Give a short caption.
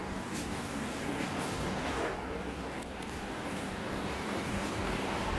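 A London double-decker bus's diesel engine running steadily at the stop, a continuous low drone, with street traffic around it.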